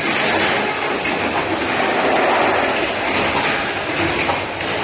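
Automatic liquid filling and capping line running: a steady mechanical clatter of many small clicks over a low hum.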